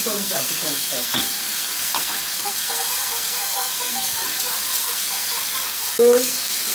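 Oil and gulai spice sizzling steadily in a wok while a ladle stirs noodles in a steel pot, with a few light clicks of utensils against the pans. About six seconds in there is one brief louder sound.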